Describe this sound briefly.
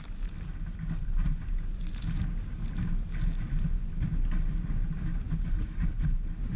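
Strong wind buffeting the microphone as a Sunfish sailboat's hull planes through choppy water, a continuous low rumble broken by irregular slaps and spray hitting the deck.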